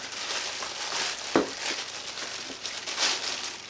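Thin plastic bag crinkling and rustling as a cable and clamp are pulled out of it, with one sharp click about one and a half seconds in.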